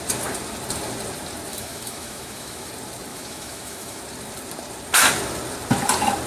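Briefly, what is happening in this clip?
Food frying in a skillet, a steady sizzle, broken by a few sharp clicks and knocks.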